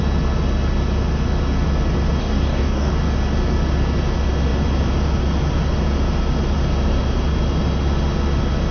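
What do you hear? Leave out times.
Helicopter in flight: a loud, steady drone of engine and rotor with a heavy low rumble and a few faint steady whining tones over it.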